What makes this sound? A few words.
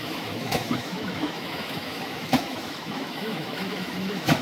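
stream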